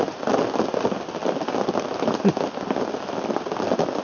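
Steady rain falling on a fabric tarp shelter overhead, a dense patter of many drops.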